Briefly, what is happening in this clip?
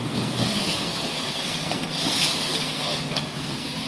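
A boat's engine running steadily, with wind gusting on the microphone and water washing past.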